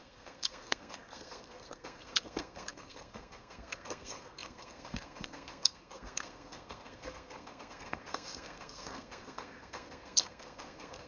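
Close-up chewing and crunching of raw sour fruit, with scattered sharp clicks, a few of them a metal spoon touching the ceramic dip bowl.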